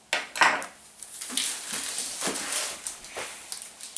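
A plastic pet enclosure being handled and unwrapped: a few knocks and clatters of hard plastic, the loudest about half a second in, with its plastic bag wrapping rustling.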